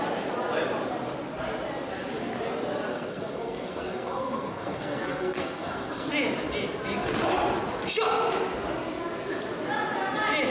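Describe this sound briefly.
Voices calling out and talking in a large, echoing sports hall around a boxing ring.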